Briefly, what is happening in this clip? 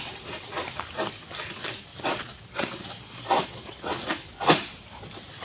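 A steady, high-pitched insect drone runs over scattered clicks and rustles of palm-frond harvesting.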